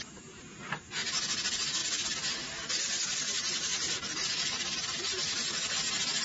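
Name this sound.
sandpaper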